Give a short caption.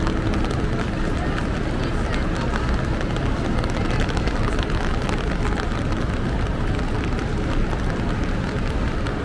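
Steady city street noise in the rain: a constant low rumble of traffic under a dense patter of small raindrop ticks.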